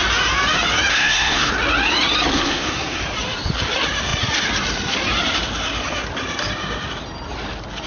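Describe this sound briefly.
Electric motor of a radio-controlled monster truck whining as it drives.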